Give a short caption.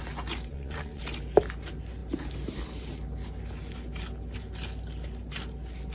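Gloved hand kneading and pressing thick, crumbly Lime Ajax cleanser paste in a stainless steel bowl: faint squishing and crackling with scattered small clicks.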